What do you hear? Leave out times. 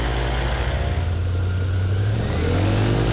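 Airboat engine and propeller running under varying throttle as the boat is driven up to the ramp.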